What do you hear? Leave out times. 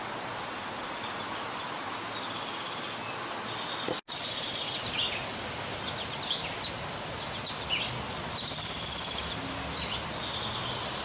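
Wild songbirds calling and singing.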